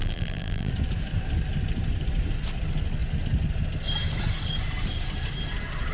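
Low, buffeting rumble of wind and water around a small open fishing boat at sea, with a thin high whine from about three and a half seconds in until near the end.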